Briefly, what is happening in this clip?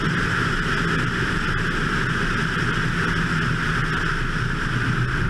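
BMW 2002's four-cylinder engine pulling steadily at track speed, under a loud, even rush of wind over the car.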